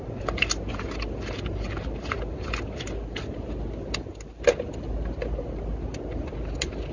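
Clear slime mixed with lipstick being squeezed and folded by hand, giving a run of small sticky clicks and pops, the sharpest a little past halfway, over a low steady background hum.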